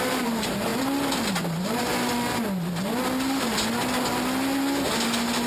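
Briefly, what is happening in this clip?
Ford Fiesta S2000 rally car's naturally aspirated 2.0-litre four-cylinder engine running hard at high revs, heard from inside the cabin. Its pitch dips sharply and climbs back again and again as the driver shifts gear and lifts for corners. Steady tyre and gravel noise runs underneath.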